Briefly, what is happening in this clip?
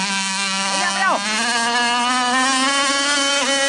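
Radio-controlled powerboat's two-stroke chainsaw engine running hard at speed, its high buzzing note dropping and climbing again several times as the throttle is eased and opened.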